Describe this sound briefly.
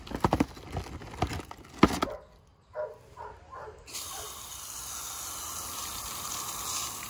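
Sharp knocks and cracks of the tree branch and broken asphalt shingles being handled on the mock roof.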